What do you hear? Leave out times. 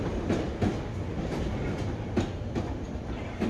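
London Underground Bakerloo line tube train running into the station, its wheels clattering over rail joints and points.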